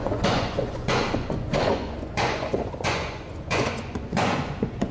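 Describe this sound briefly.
A steady background hum.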